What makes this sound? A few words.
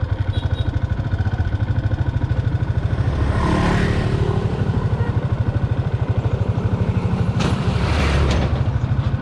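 motorcycle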